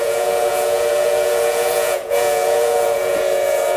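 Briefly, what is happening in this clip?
Steam locomotive's whistle blowing long, loud blasts that sound several notes at once.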